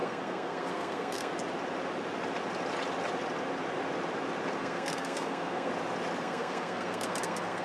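Steady road and engine noise in the cab of a moving pickup truck, with a low hum under an even rush of tyre and wind noise.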